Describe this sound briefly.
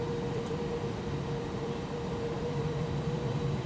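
An Airbus A320's IAE V2500 turbofan, heard from inside the cabin beside the engine, spools up for takeoff.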